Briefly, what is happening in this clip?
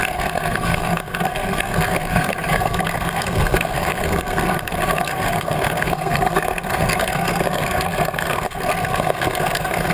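Loud, steady rumble and rattle of a mountain bike riding over a rough gravel fire road, picked up by a camera mounted on the handlebars: tyres on loose gravel, and the constant jolting of a bike without good suspension.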